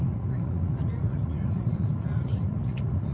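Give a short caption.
Steady low rumble of a jet airliner's cabin in flight, with faint, indistinct voices and a few light clicks over it.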